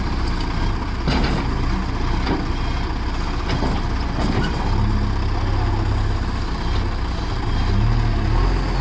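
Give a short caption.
Four-cylinder diesel engine of a JCB 3DX backhoe loader running under hydraulic load as it lifts its loader bucket, the engine note swelling and easing with the work.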